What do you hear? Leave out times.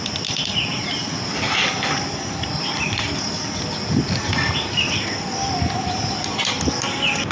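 Scattered sharp clicks of a screwdriver working screws on a Honda Activa 125 scooter's carburetor.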